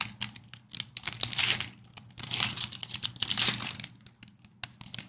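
Foil wrapper of a trading-card pack being torn open and crinkled by hand, in uneven bursts of sharp crackles and rustles, heaviest in the middle and dying away near the end.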